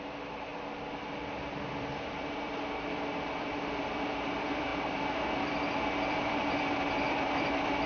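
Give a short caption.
AC TIG welding arc on aluminum buzzing.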